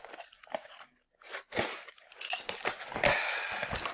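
A cardboard mailer package being handled and opened by hand. Scattered light clicks and rustles give way, about two and a half seconds in, to a denser run of paper-and-cardboard rustling, with one sharp knock just after three seconds.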